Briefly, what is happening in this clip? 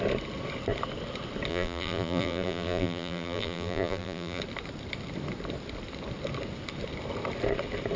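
Water lapping and sloshing around a small boat under way, in irregular surges, with a few light knocks.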